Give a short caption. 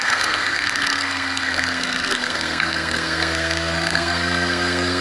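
Racing kart's water-cooled two-stroke engine under power, its pitch climbing steadily down a straight.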